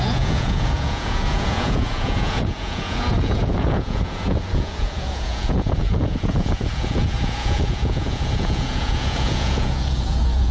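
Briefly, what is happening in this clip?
Engine and road noise from inside a moving vehicle, a steady low rumble, with people talking over it.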